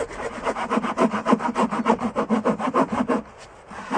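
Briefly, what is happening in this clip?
Hand saw cutting a dry log in quick back-and-forth strokes.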